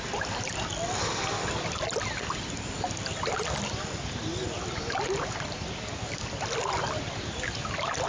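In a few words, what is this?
wading water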